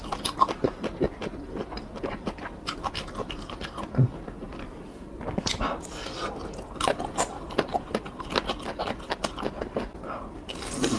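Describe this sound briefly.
Close-miked eating of crumb-coated fried skewers: biting and chewing with irregular crunches and small crackles.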